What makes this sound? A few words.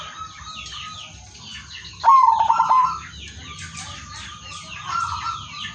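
zebra dove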